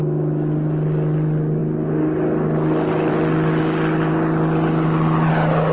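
Single-engine propeller plane taking off: a steady piston-engine drone with a rushing noise that grows from about one and a half seconds in.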